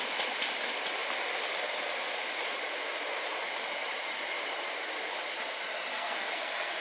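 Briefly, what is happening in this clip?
Greater Anglia Class 321 electric multiple unit running past: a steady rush of wheels on rail, with a few sharp clicks from the wheels over the track.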